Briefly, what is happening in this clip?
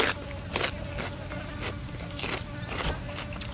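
A fly buzzing steadily close to the microphone.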